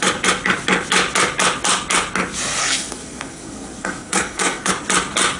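Mallet tapping lightly on an old Yanmar K2 diesel engine, two quick runs of about four taps a second with a short pause between. The tapping is meant to knock loose dust caught in a leaking valve.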